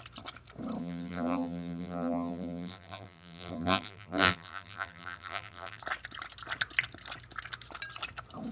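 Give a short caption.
Dog lapping liquid from a ceramic dish: quick wet lapping clicks, with a few sharper knocks against the dish.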